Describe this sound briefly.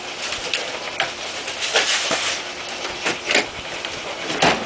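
Irregular sharp knocks and clicks as a vintage trailer door's wooden framing is pried and tapped loose from the door's metal skin and birch panel.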